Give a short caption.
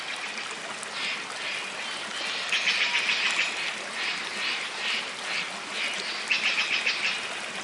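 Tropical forest ambience: water trickling steadily.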